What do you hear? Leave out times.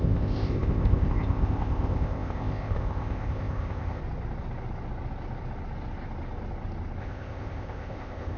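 MAN 19.464 truck's straight-six diesel engine idling steadily, heard close up in the open engine bay.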